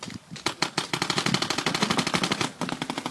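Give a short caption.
Paintball markers firing in rapid strings of shots, several players trading fire at once.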